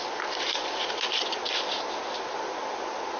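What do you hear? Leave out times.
Double-sided origami paper being folded and creased by hand: crisp paper rustling and scraping as fingers press and run along the folds, in several separate bursts.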